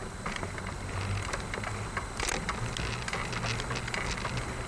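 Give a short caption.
Steady low rumble with scattered crackles and rattles from a camera being carried along a paved trail.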